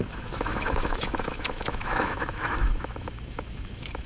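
Light, irregular clicks and knocks on a small wooden fishing boat, with water lapping against the hull.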